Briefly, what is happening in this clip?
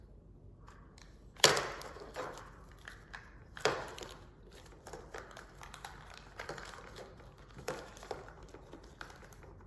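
Plastic wrapping of a Mini Brands toy capsule crinkling and tearing as it is unwrapped by hand.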